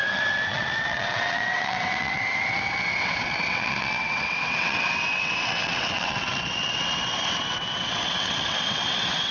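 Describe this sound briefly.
Helicopter turbine engine spooling up: a high whine that climbs slowly and steadily in pitch over a constant rushing roar.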